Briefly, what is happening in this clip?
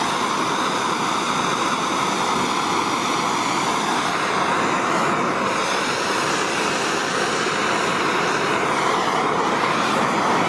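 Handheld gas torch burning with a steady, loud hissing flame as it heats a steel gear for a shrink fit onto a chilled shaft.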